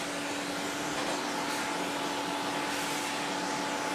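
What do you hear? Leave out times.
Vacuum cleaner running steadily as its long wand sucks cobwebs from the wall-ceiling corners, a continuous rushing hiss with a steady hum.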